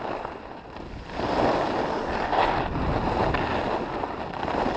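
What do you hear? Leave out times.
Skis scraping and carving across packed snow in repeated turns, the hiss swelling and fading with each turn.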